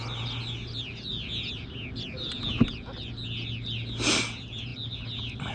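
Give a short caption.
Birds calling in a rapid, continuous series of short falling chirps over a steady low hum.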